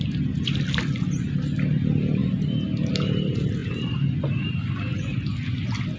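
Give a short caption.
Open-water ambience on a reservoir: a steady low rumble, with short high bird chirps repeating several times through it.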